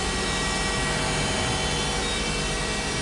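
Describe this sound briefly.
Hyundai WIA SKT-200 CNC lathe spindle running at speed with its 8-inch chuck spinning: a steady mechanical whine made of many tones.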